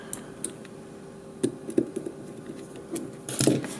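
Scattered light clicks and taps as an AKG C1000S microphone's metal body and internal assembly are handled and slid back together, with a brief scraping rustle near the end.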